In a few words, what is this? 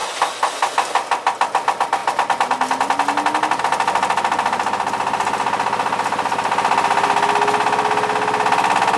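engine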